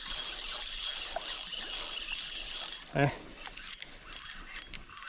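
Spinning reel being cranked fast, its gears giving a rapid ticking rattle, as a small hooked bass is reeled in. A brief voice sound, the loudest moment, about three seconds in.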